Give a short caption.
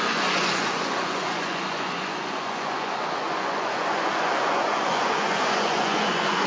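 Steady outdoor background hiss with no distinct events standing out.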